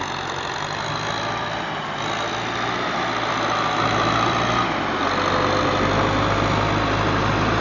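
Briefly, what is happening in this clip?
Diesel tractor engine running steadily while pulling a rotary tiller through deep paddy mud.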